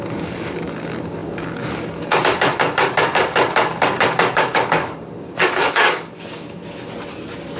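A cooking utensil knocking against a pan of refried beans: a quick, even run of clicks, about five a second for under three seconds, starting a couple of seconds in, then two louder knocks.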